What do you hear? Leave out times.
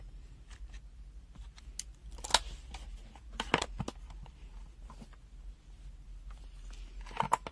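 Irregular clicks and short rattles of pocket multimeters and test leads being handled: the rotary selector is turned to AC volts and the probe tips are pushed into a mains socket. A steady low hum runs beneath.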